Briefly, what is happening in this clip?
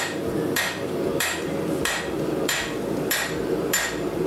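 Hand hammer striking red-hot 1¼-inch rebar on a steel anvil, forging it out.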